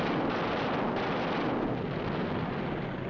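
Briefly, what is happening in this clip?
Wartime film soundtrack of an air battle: a dense, continuous din of aircraft engines and gunfire that shifts abruptly several times.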